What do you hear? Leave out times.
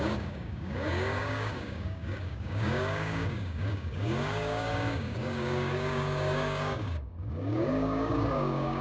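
A lifted mud truck's engine revving hard over and over as it drives through a mud pit.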